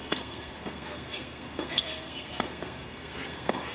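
Tennis ball hit with a racket on a serve, then a rally: sharp pops of racket on ball and ball on court about a third of a second in, around two seconds, and again just before the end.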